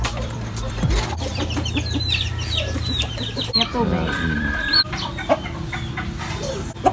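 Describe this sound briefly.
Chickens and chicks calling: many short, quick falling peeps.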